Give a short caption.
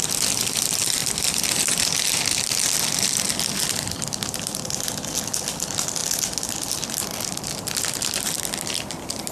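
ASMR scratching and crinkling on an unseen object.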